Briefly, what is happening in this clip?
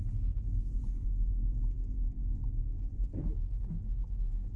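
Inside a car driving on wet roads in the rain.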